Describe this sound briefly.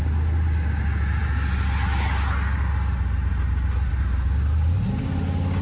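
LS-swapped Camaro Z28's V8 engine driving.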